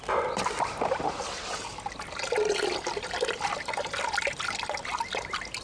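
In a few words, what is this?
draining water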